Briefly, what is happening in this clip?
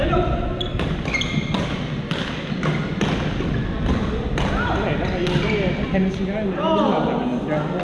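Badminton play in an echoing gym hall: irregular sharp racket strikes on shuttlecocks from the rallies, over a steady background of players' voices across the courts.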